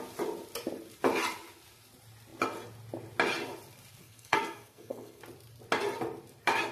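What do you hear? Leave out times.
A metal spatula scrapes and clinks against a frying pan and a steel plate as fried potato pieces are lifted out of hot oil, with some sizzling.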